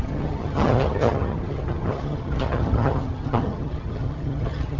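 Steady low rumble of aircraft and airport ground noise during boarding, with a scatter of sharp knocks in the first few seconds.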